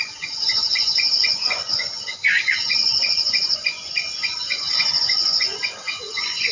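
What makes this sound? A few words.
crickets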